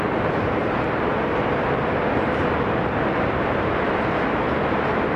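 Steady mechanical drone with a faint constant whine, with a sharp click near the end.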